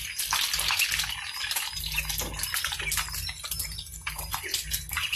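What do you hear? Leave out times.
Water splashing and dripping, with many small scattered taps and drips over a steady low rumble.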